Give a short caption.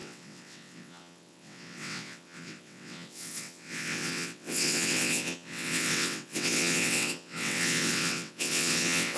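Takara Tomy toy shinkansen train rolling on its wheels across a wooden table, pushed back and forth by hand.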